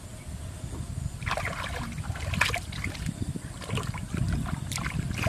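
Hands groping through shallow muddy water for fish, with irregular splashes and sloshing over a steady low rumble.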